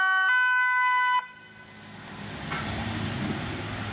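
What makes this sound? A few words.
helicopter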